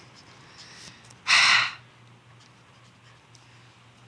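A person's sigh, a single breathy exhale close to the microphone lasting about half a second, about one and a half seconds in.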